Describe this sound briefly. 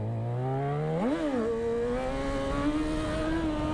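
Yamaha XJ6's 600 cc inline-four engine pulling away.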